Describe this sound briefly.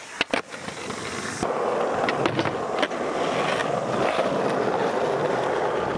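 Skateboard wheels rolling over rough, worn concrete with a steady gritty noise, broken again and again by sharp pops, clacks and slaps of tricks and landings. The sound changes abruptly several times as one clip cuts to the next.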